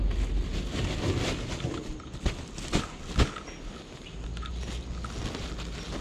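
A woven plastic sack rustling and crinkling as it is grabbed and swung, with three sharp knocks about half a second apart a little before the middle.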